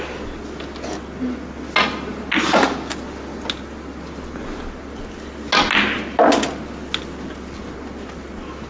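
Snooker balls clicking: the cue tip strikes the cue ball and the balls knock against each other, in short sharp clicks. They come in two clusters, one around one and a half to two and a half seconds in and one around five and a half to six and a half seconds in.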